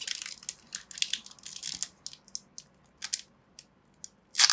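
Foil wrapper of a Pokémon trading-card booster pack crinkling as it is picked and pulled open by hand, in short irregular crackles, with a louder crackle near the end.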